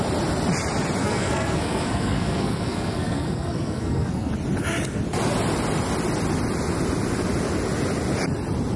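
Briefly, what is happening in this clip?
Ocean surf: waves breaking and washing in as a steady, heavy roar.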